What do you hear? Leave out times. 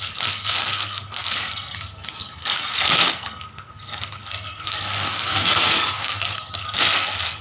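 Plastic packaging crinkling and rustling as a white plastic courier mailer is cut open with scissors and cellophane-wrapped garments are handled, with a few sharp knocks against the table.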